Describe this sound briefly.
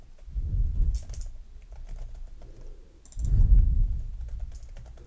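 Typing on a computer keyboard: scattered keystroke clicks, with a few dull low thumps in between.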